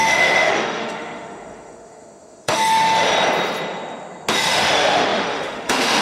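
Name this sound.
pistol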